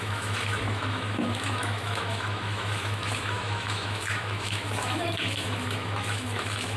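Soft wet squelching and small clicks of a hand mixing rice and dal on a steel plate, with chewing, over a steady low hum. One sharper click comes about a second in.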